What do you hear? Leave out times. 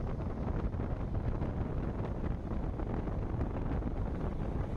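Steady rush of wind on the microphone from a moving bus, over the bus's engine and road noise.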